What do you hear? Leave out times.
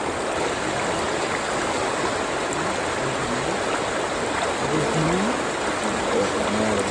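Steady rush of flowing river water, with faint murmured voices under it.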